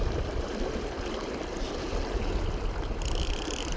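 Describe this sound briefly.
Shallow river current rushing and gurgling close by, with a low rumble of water and wind on the microphone.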